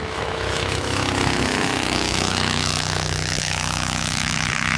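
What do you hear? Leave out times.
Vintage racing cars passing one after another on a circuit.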